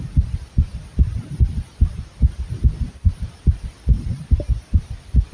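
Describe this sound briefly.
A person's own heart beating fast and strong, a steady run of quick low thumps, raised by exertion just after jumping in place.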